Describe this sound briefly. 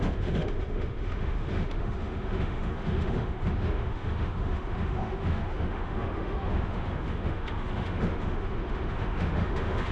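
Wind rumbling on the microphone of a handlebar- or helmet-mounted action camera as a bicycle rolls along a paved street, with small ticks and rattles throughout.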